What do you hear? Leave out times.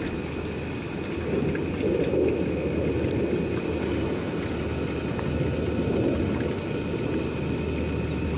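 Steady low rumbling background noise with faint steady high tones above it.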